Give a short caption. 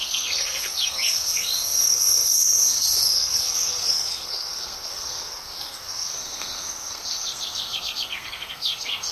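Wild songbirds singing.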